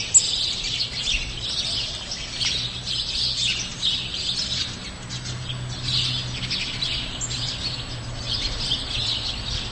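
Many small birds chirping and calling over and over, with a low steady hum underneath.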